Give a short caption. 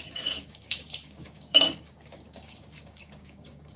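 Eating golgappa (pani puri): scattered small cracks and crunches of the crisp puri shells, with spoons and fingers clinking against glass bowls of pani and chutney.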